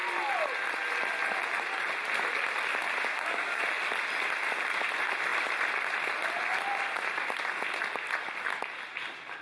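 Audience and performers applauding, a dense clapping that thins out and dies away near the end. A held note carried over from before slides down in pitch and stops about half a second in.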